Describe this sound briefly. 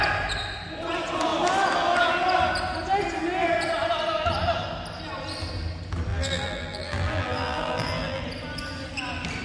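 Basketball bouncing on a hardwood sports-hall floor, with players' voices calling out in the large hall.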